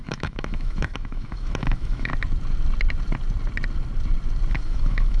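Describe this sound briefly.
Mountain bike rattling over a bumpy grass and dirt trail: a dense run of clicks and knocks from the chain and frame jolting on the rough ground, over a low wind rumble on the microphone.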